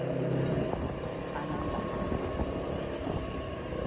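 Engine of a small vehicle running steadily as it drives along a road, with a low road rumble.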